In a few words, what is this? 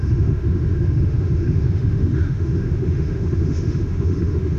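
bus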